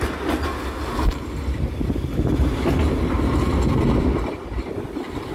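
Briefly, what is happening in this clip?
Pesa Swing low-floor tram passing close by and pulling away over a track junction: wheels clattering and knocking over the rail crossings.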